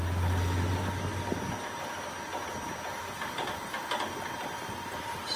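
A low motor hum that stops about one and a half seconds in, leaving steady background noise with a few light clicks.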